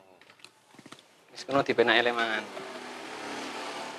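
Men's voices speaking Javanese in short phrases, with a few faint clicks about a second in and a steady background noise in the second half.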